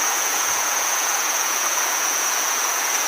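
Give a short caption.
Insects trilling in one steady, unbroken high-pitched tone over a soft outdoor hiss.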